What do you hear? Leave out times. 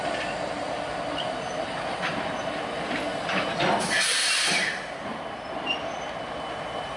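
Diesel-hauled freight train rolling past, its locomotive engines running over the steady rumble of the cars.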